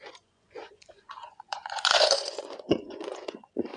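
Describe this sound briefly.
Close-miked crunching and chewing of pani puri: crisp fried puri shells filled with spiced water cracking between the teeth. There are many small crunches.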